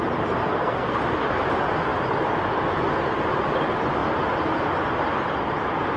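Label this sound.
jet engine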